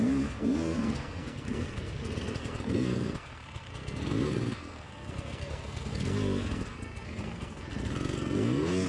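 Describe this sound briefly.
Beta 300 two-stroke enduro bike engine revving up and down under hard throttle on a steep climb, the revs rising and falling again and again.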